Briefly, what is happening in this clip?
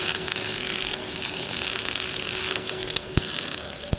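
MAG (gas metal arc) welding arc on a steel pipe, welded vertical-up, crackling and hissing without a break.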